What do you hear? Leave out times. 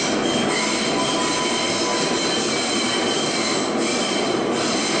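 R188 subway train running at speed through a tunnel: a steady loud rumble of wheels on rail.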